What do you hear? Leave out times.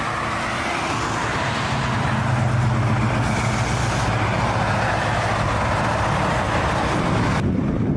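For the first stretch, a car engine runs hard, its pitch climbing early on. After an abrupt cut, a Plymouth GTX's V8 is revved over and over, the note rising and falling with each blip of the throttle.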